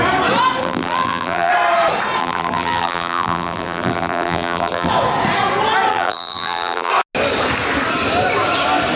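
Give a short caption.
A basketball dribbling and bouncing on a hardwood gym floor, with indistinct voices and shouts echoing through a large hall.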